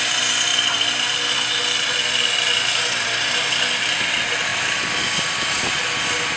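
Concrete mixer truck's diesel engine running steadily while its drum turns and discharges concrete down the chute.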